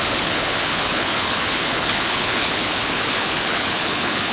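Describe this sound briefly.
Steady rush of fast-flowing water, like river rapids, unbroken and even throughout.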